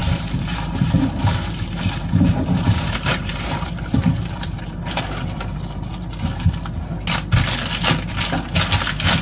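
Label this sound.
plastic bag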